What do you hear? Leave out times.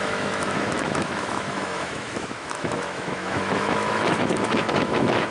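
Vehicle engine pulling away from a traffic light and speeding up.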